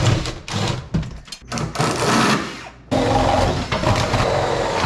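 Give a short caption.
A few light clicks.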